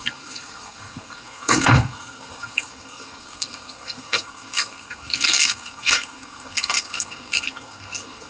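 Dry, papery onion skins crackling and crinkling as brown onions are peeled by hand over a wooden chopping board. There is one solid knock on the board about one and a half seconds in, and scattered sharp clicks through the rest.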